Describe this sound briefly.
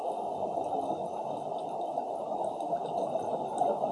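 Underwater ambience picked up by an action camera in the sea: a steady, muffled rush of water with no distinct events.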